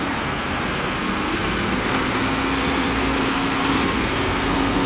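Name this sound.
traffic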